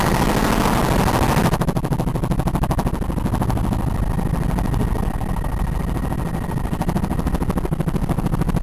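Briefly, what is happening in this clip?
Helicopter rotor and engine noise heard from inside the cabin, loud and continuous with a rapid chopping beat.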